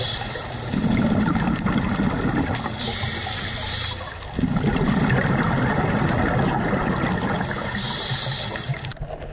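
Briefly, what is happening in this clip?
Scuba diver breathing through a regulator underwater: a short hiss on each inhale.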